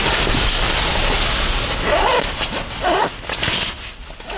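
Rustling and crumpling of a sleeping bag and bedding as someone shifts and settles into it, fading out near the end.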